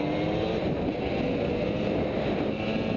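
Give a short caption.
Dirt bike engine under way, heard from the bike itself.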